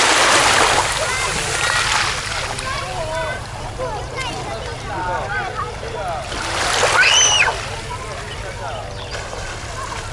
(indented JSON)
{
  "title": "豆腐岬, Su'ao Township - Sound of the waves",
  "date": "2014-07-28 16:31:00",
  "description": "Sound of the waves, At the beach, Tourist, Birdsong sound\nZoom H6 MS+ Rode NT4",
  "latitude": "24.58",
  "longitude": "121.87",
  "altitude": "13",
  "timezone": "Asia/Taipei"
}